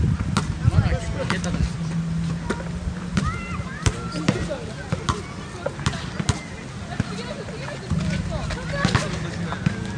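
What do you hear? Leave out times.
Basketballs bouncing on an outdoor hard court: sharp, separate bounces at an irregular pace, with faint voices in the background.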